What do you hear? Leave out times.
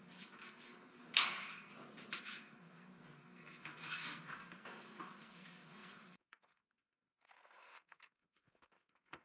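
Rustling and crinkling of a sheet of masking material being handled and laid on a car roof.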